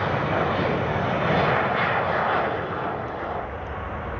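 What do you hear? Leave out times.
A helicopter flying low and close.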